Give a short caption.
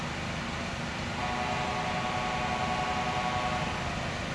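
Truck air horns sounding over a steady background rumble: several shorter, quieter multi-note blasts.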